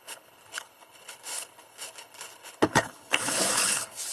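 Handling noise: a few sharp clicks about two and a half seconds in, then about a second of high, hissy rustling that fades away.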